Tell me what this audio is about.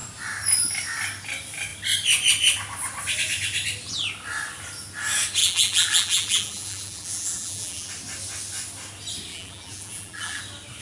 Birds of Bengal
west bengal's morning birds like indian myna & crow.
birds, crow, indian, myna, westbengal